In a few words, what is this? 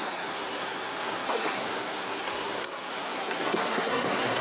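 river rapids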